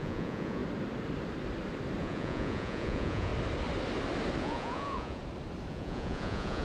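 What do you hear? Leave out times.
Ocean surf breaking and washing up a sandy beach, a steady rushing wash that eases off briefly a few times, with wind on the microphone.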